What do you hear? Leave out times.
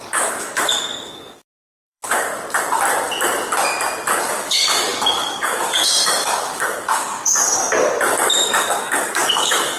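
Table tennis rally: the celluloid-type ball clicks off the bats and the Donic table in a quick, irregular run of sharp ticks, many with a short high ping after them.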